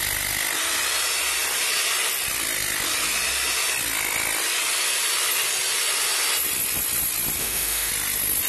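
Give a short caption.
1800 W electric demolition hammer breaking concrete, a continuous loud hammering with a high whine that comes and goes several times.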